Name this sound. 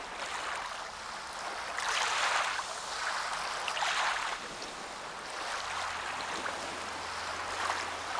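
ocean waves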